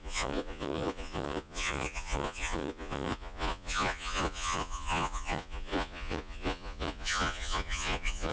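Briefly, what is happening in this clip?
Hard frozen ice being bitten and chewed: a dense, continuous run of sharp cracking crunches as pieces are bitten off a frosted ice chunk and crushed between the teeth.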